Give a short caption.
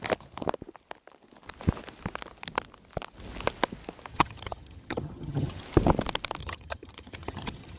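Plastic bag wrapped over a camcorder, crinkling and crackling against the microphone in dense, irregular bursts as wind and handling work it. It covers other sound.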